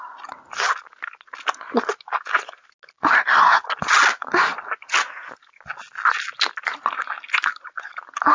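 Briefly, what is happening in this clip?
Close-miked ASMR mouth sounds: irregular wet licking and smacking noises.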